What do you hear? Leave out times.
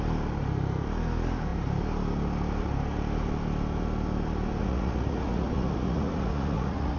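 Triumph Speed 400's single-cylinder engine running under way with a steady rush of wind noise.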